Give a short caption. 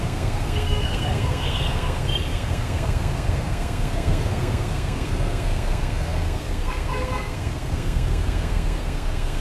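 Floodwater rushing down a street as a steady, loud wash of noise, with vehicle horns tooting briefly several times.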